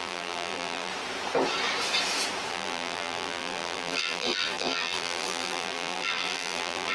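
Metal ladle scraping and knocking against a wok while scooping out stir-fried chicken, a handful of short scrapes and clinks, several bunched together about three and a half to four and a half seconds in, over a steady background hiss.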